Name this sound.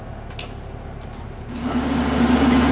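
tractor engine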